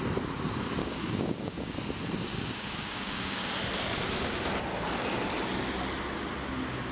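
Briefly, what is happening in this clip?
Road traffic passing: buses and cars going by, mostly a loud tyre hiss that swells and fades as each vehicle passes, with wind buffeting the microphone.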